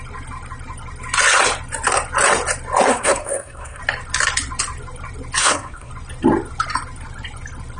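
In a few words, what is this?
trowel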